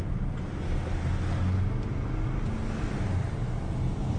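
Ice cream van's engine running as the van pulls away, heard from inside the cab as a steady low hum under engine and road noise.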